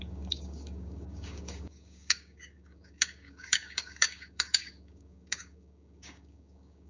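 A quick run of sharp kitchen clicks and clinks, about eight within three seconds, from handling sauce bottles while soy sauce and oyster sauce are poured over raw chicken legs on a ceramic plate.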